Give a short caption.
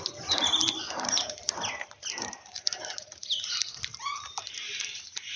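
House sparrows feeding on seed on concrete: short chirps and many scattered ticks of pecking.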